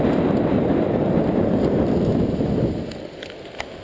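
Wind buffeting the camera's microphone on a moving blokart, a loud low rumble that drops away about three seconds in. A few sharp ticks come near the end.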